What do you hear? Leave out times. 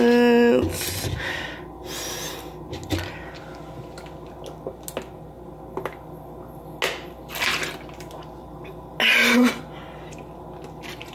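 A person drinking from a plastic water bottle: scattered small clicks and gulping sounds.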